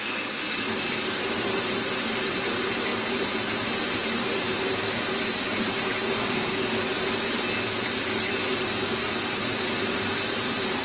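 Milling machine's spindle running steadily, driving a small twist drill slowly down through a steel shaft: an even machine hum with a constant hiss.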